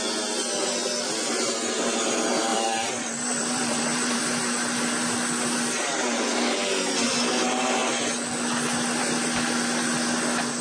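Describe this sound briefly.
Table saw ripping wood into long strips.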